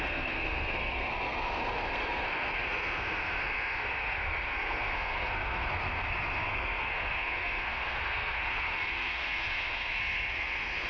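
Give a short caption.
Airbus A319's twin IAE V2500 turbofan engines at taxi power as the jet taxis past: a steady jet whine and rush.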